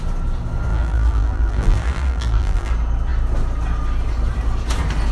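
MAN Lion's City Hybrid city bus running: a steady low drone with a faint steady whine above it and a few short clicks or rattles.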